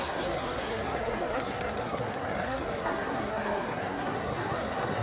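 Steady crowd noise at a cricket ground, growing louder just before the end.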